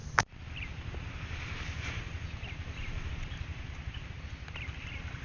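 Outdoor ambience: a steady low rumble with scattered faint short chirps and a thin high tone that stops midway, after a sharp click about half a second in.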